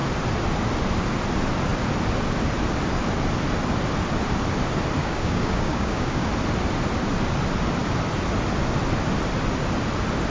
Bad Gastein, Österreich - wasserfall
wasserfall bad gastein
Bad Gastein, Austria, 6 April, ~00:00